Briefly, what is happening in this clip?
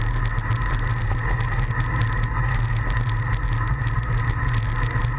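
Steady, loud wind rush and low rumble over a bicycle-mounted camera's microphone while riding at speed, with the road bike's tyres running on asphalt.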